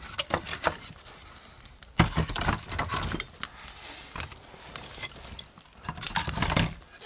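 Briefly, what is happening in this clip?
Wood fire of kindling sticks crackling and popping in a brick stove's firebox, an irregular run of small cracks and snaps.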